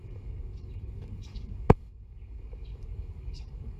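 Birds chirping faintly in short scattered calls over a steady low rumble, with one sharp click about two seconds in that is the loudest sound.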